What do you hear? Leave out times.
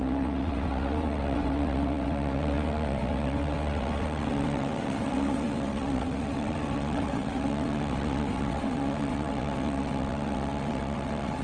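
Caterpillar C7 inline-six diesel engine of a Sandvik DX680 crawler drill rig running steadily at constant speed with an even hum.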